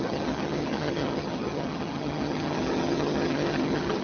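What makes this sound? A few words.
freight train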